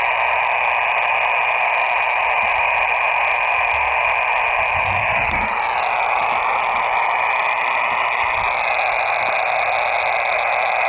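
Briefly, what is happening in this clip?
Steady hiss of band noise from an Elecraft KX2 transceiver's receiver on single-sideband, with faint steady whistles in it: an open frequency with no station replying.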